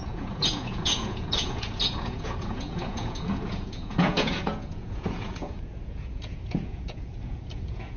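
Metal clinks and rattles of a thin sheet-metal insulation jacket being worked on a hand-operated slip roll machine and handled: four sharp clinks in the first two seconds, a louder clang about four seconds in, then lighter ticks.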